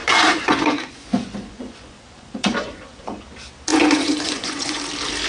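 A few clicks and knocks of handling, then about three and a half seconds in water starts rushing steadily out of the ultrasonic cleaner's tank through its opened ball-valve drain and hose into a waste bucket.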